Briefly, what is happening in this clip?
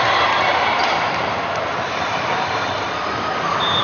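Volleyball being played in a large echoing gym: the ball struck and bouncing, sneakers squeaking on the hardwood court, and players and spectators calling out.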